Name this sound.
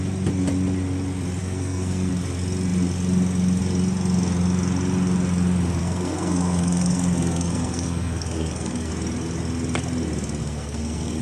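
motor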